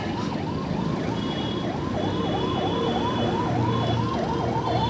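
Ambulance siren sounding in a fast up-and-down sweep, about three rises and falls a second, over the noise of stalled traffic.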